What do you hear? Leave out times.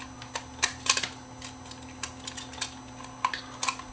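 Scattered, irregular clicks and taps of small plastic and metal parts: a small screwdriver working screws and the plastic housing and circuit boards of a security camera being handled and pried apart. Beneath them runs a faint steady hum.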